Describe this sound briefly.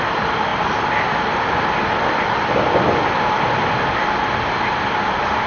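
Odakyu 1000 series electric commuter train running between stations, heard from inside the car.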